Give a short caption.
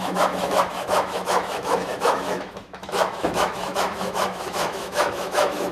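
Hand backsaw cutting through two wooden boards held together, in quick, even back-and-forth strokes.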